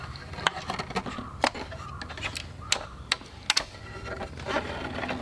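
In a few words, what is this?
folding table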